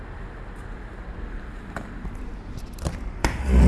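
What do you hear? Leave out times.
Steady low room hum.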